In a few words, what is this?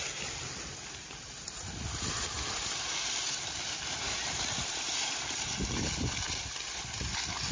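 wind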